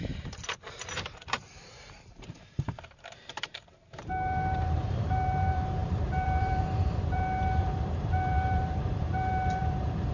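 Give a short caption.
Car keys jangling and clicking in the ignition of a 2003 Kia Spectra.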